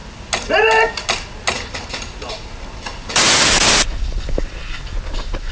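A loud burst of static hiss, about two-thirds of a second long, a little past halfway: the noise of a glitch-style video transition. Before it, scattered sharp clicks and a short voice call about half a second in.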